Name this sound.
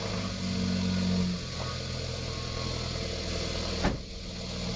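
car engine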